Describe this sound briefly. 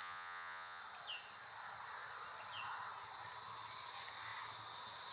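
Steady, high-pitched drone of insects in the field and trees, unbroken throughout, with short faint chirps now and then.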